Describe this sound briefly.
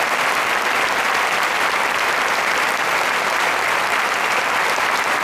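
Audience applauding steadily, a dense unbroken wash of clapping, right after a concert band's final chord.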